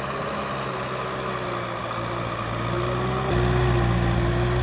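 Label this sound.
tractor engine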